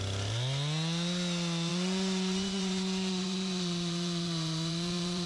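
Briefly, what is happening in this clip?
Petrol Stihl chainsaw revving up and cutting through a thick oak log, holding a steady high pitch under load.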